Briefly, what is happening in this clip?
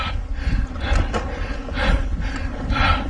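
A mountain biker breathing hard and rhythmically under race effort.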